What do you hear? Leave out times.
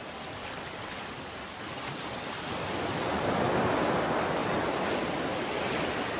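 Sea waves breaking on a beach: about five swells of surf rise and fall over the stretch, with a steady wash between them.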